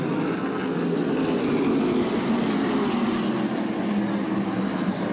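A pack of 600-horsepower modified race cars running at full throttle past the grandstand, a dense, continuous engine noise from many cars at once that swells slightly about two seconds in.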